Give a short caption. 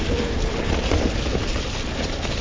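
Mountain bike riding over a rough trail: continuous tyre noise with chain and frame rattle and small knocks, under a low rumble of wind on the microphone.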